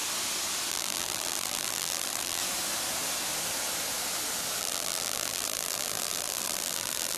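Steam locomotive venting steam: a loud, steady hiss that starts suddenly just before and holds unbroken.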